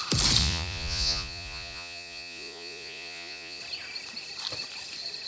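A single heavy thud about half a second in, with a low rumble fading away over the next second or so. Under it, a steady chorus of insects drones at two high pitches.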